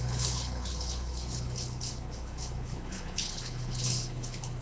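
Wheeled stretcher trolley rattling and clicking irregularly as it is pushed over paving stones, over a steady low hum.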